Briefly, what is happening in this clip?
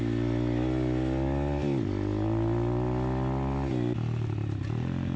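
Apollo RFZ pit bike's swapped-in 150cc single-cylinder four-stroke engine under throttle.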